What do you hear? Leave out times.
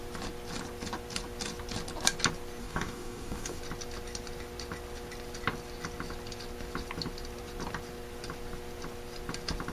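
A screwdriver clicking and scraping on the small steel screws of a Holley 1904 carburetor body as they are backed out: scattered light metallic ticks.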